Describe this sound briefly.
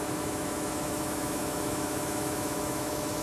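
Stones pouring off a conveyor into a steel barge hold, a loud steady hiss over the hum of running machinery.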